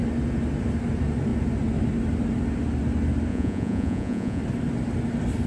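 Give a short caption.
Steady low engine and road rumble of a moving road vehicle, heard from inside the cabin, with a constant low hum running through it.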